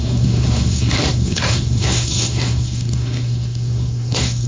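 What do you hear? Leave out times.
Huskies digging and pawing in loose gravel: stones scraping, crunching and clicking in irregular bursts.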